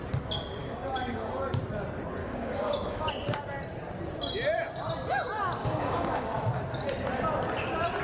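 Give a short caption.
A basketball being dribbled on a hardwood gym floor during live play, with sneakers squeaking and indistinct shouts and talk from players, coaches and spectators, all echoing in the gymnasium.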